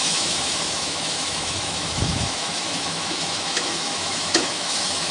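Prawns and spice paste sizzling in hot oil and a little added water in a karahi, a steady hiss, while a wooden spatula stirs through them. The spatula bumps the pan once about two seconds in and taps it sharply twice near the end.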